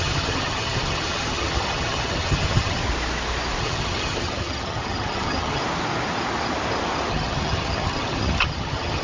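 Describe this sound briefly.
Steady, high-pitched chirring of crickets and other insects.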